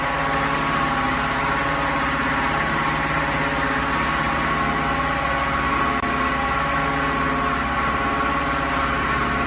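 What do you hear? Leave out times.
Dewatering vibrating screen and the surrounding sand-washing plant machinery running.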